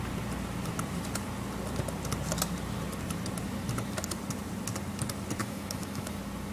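Typing on a computer keyboard: irregular runs of key clicks, thinning out near the end, over a steady low hum.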